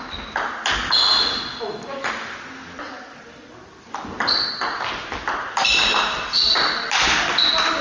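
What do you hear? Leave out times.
Table tennis ball rallies: quick runs of sharp clicks as the celluloid-type ball hits bats and table, broken by short pauses between points.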